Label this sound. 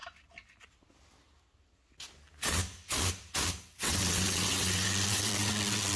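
spray can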